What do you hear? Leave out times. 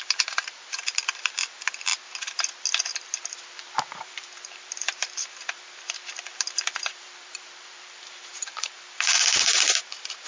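Scattered clicks and light metal clinks as an old small engine's carburetor linkage and parts are handled and taken apart.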